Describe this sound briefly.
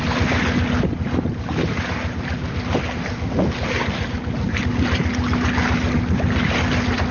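A sailboat under way with its engine droning steadily, water washing along the hull and wind buffeting the microphone.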